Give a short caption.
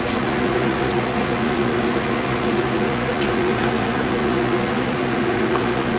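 A steady machine hum made of several held tones.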